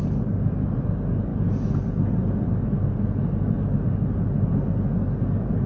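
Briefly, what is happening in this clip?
Steady low hum and rumble inside a standing regional passenger train, from its ventilation and onboard equipment running.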